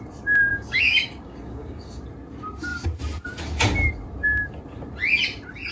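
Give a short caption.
Young cockatiel chirping and singing a string of short whistled notes.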